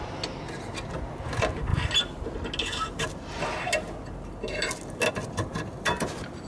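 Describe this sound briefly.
Old brake pads being pried out of a rusty Volvo brake caliper with a screwdriver: irregular sharp metal clicks and taps.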